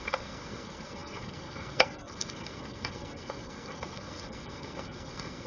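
Scattered small clicks and taps from a metal hand tool working at the plastic wheel-arch liner of a VW Golf IV, the sharpest about one and a half seconds in, over a steady hiss.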